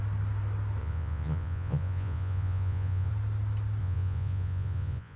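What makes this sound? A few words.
UTV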